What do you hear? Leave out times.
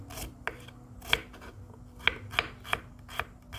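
Kitchen knife slicing shallots on a wooden cutting board.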